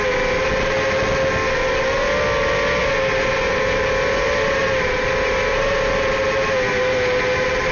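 Brushless motors and three-blade 5-inch props of a Realacc X210 FPV racing quad (Racerstar BR2205 2600KV motors) whining steadily in flight over a rushing noise. Several close tones rise and fall slightly with throttle changes.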